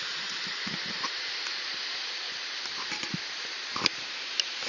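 River rapids rushing steadily below, a constant even hiss of whitewater. A couple of sharp clicks come near the end.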